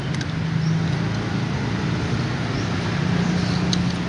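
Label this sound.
vehicle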